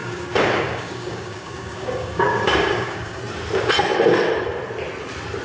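Metallic clanks of a loaded barbell and its plates: three sharp strikes with a short ring, about a second, just under two and a half and about three and a half seconds in.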